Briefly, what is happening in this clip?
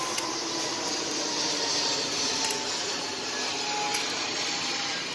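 Steady hum of street traffic and engine noise, with a few light clicks of ice being handled.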